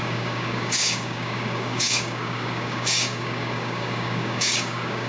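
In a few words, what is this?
spray bottle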